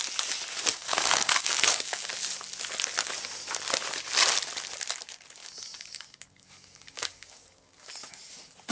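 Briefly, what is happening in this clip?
Plastic packaging crinkling and rustling as a parcel is unwrapped by hand.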